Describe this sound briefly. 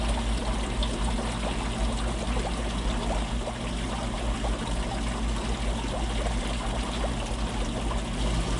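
Water circulating in an aquarium tank full of trout, heard from underwater: a steady low hum under a dense crackle of bubbling, flowing water, unchanging throughout.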